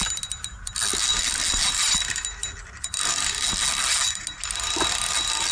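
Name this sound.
fishing reel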